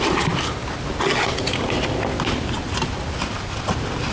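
A new oil filter being taken out of its cardboard box: scattered light cardboard rustles and clicks, with a small cluster about a second in and another near the end.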